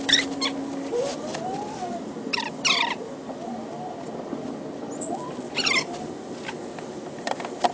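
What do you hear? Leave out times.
Irregular knocks and clacks of cabinet-door frame pieces being handled and fitted together and bar clamps being set during a glue-up, with a few short squeaks of parts rubbing in between.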